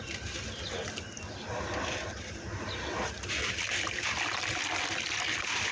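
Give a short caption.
Hands crumbling chunks of gritty red dirt into a basin of water, the grit pattering and splashing into the water with many small crackles.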